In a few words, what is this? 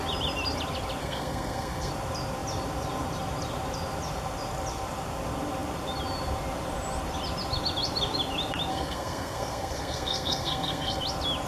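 bird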